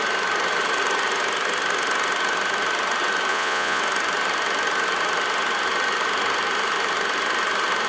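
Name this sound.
film projector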